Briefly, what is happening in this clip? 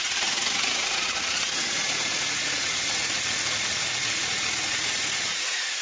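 Corded electric jigsaw cutting through the old wooden rocker of a rocking chair, in two long runs with a short pause between. The first run winds down slowly with a falling whine.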